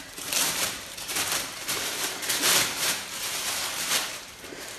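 Plastic packaging rustling and crinkling as it is handled, in a string of short swishes.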